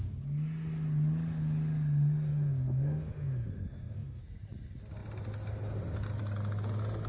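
Mitsubishi Pajero 4x4's engine revving high and holding there for about three seconds while it ploughs through deep snow, then dropping away. A few seconds later an engine runs steadily at lower revs with a hiss over it.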